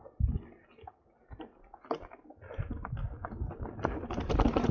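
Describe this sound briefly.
Mountain bike rolling down a dirt singletrack: irregular clicks, knocks and rattles from the bike over bumps.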